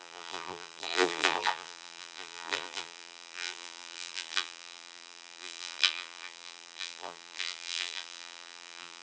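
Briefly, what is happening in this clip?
A screwdriver turns out screws from the plastic underside of a Vorwerk VR100 robot vacuum, giving irregular clicks, scrapes and knocks as the screws and plastic housing are handled.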